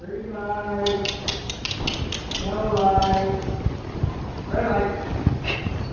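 Horses walking on a sand arena floor, with soft low hoof thuds and a quick run of light clicks about half a second in. A faint voice calls out from a distance three times, long drawn-out calls.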